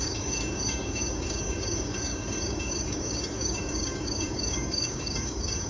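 Crickets chirping in a steady rhythm, about three high chirps a second, over a low steady rumble.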